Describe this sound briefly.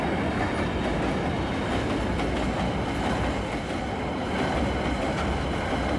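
ALCo RSD16 diesel-electric locomotive drawing near and passing.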